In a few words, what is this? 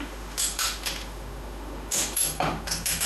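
spark plug removal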